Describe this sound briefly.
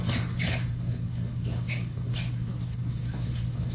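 Dog making short, irregular breathy noises while play-wrestling with a kitten, over a steady low hum.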